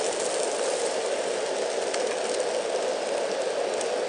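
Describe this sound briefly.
Portable butane canister stove burning with a steady hiss, and French toast sizzling in butter in a frying pan. Louder sizzling flares up a few times early on as the slices are turned and pressed with chopsticks.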